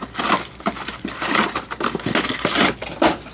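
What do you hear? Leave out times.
Foil wrappers of Optic NFL trading-card packs being torn open and crinkled by hand: a steady run of irregular crackling and tearing.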